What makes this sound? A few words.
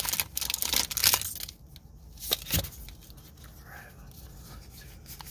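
booster pack wrapper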